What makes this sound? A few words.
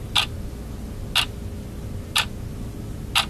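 wall clock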